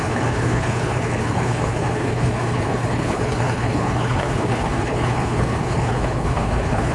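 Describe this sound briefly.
Pratt & Whitney PW127 turboprops of an ATR 72-500, heard from inside the cabin during the takeoff roll. The engines run at high power as a steady drone with a strong low hum from the six-bladed propellers, over the rumble of the wheels on the runway.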